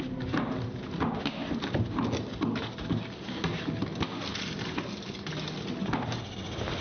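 Hands handling bread dough wrapped around a slab of chocolate on a plastic cutting board: irregular small taps and clicks as the dough is pressed and rolled.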